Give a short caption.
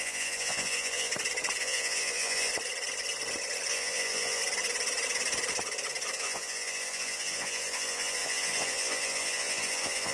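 Mamod Double Fairlie live-steam garden-railway locomotive running while working through deep snow.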